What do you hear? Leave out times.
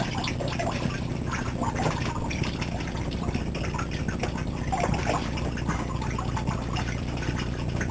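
A towel rubbing over wet hair and skin, with faint intermittent rustling over a low steady hum.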